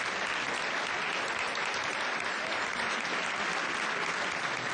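Audience applauding steadily: dense, continuous clapping from many people.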